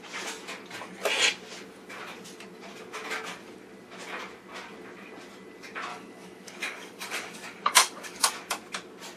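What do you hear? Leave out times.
Screwdriver and small steel parts clicking, tapping and clinking against the underside of a 1914 Singer 127 sewing machine as its bottom mechanism is put back together. There is a string of light clicks.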